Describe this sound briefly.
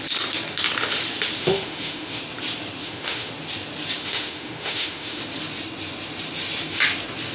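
Crinkling and rustling of a plastic sachet and cardboard packaging being handled and opened, with scattered clicks.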